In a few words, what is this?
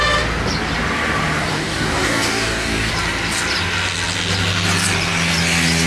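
hammer and nails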